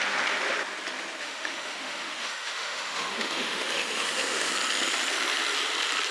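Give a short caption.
OO gauge model trains running on the track.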